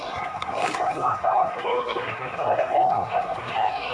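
Indistinct voices of people talking and calling out at a distance, fairly high-pitched, with no clear words, over a steady outdoor background hum.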